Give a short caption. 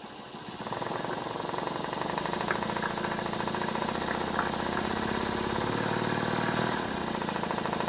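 Twin-cylinder Stuart Sirius model steam engine running fast on live steam.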